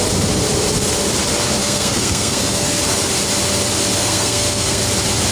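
Approaching diesel freight train, its locomotive's horn silent: a steady, hissing rumble with a faint low engine hum.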